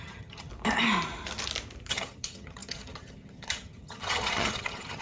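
Thin plastic packaging crinkling in irregular bursts as a small bagged item is handled and opened. A brief murmur from a woman's voice, falling in pitch, about half a second in.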